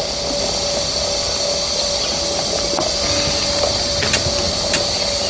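Steady faint hiss with a thin steady hum, broken by one sharp click about halfway through and a few lighter clicks and taps near the end.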